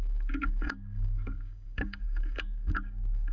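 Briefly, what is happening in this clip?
Yamaha PW50 mini motorbike's small two-stroke engine idling steadily, with irregular clicks and rattles over its low hum.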